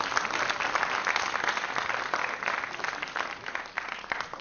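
Audience applauding: many hands clapping together, thinning out over the last second or so.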